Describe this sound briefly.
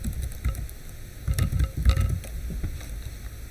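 Computer keyboard keys clicking a few at a time, with pauses between, as a word is typed and corrected, over a low background rumble and hiss.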